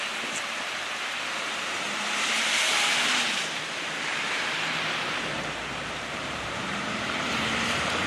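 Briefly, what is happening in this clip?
Snow plow trucks driving along a slushy road: a steady hiss of tyres and plow blades through wet snow.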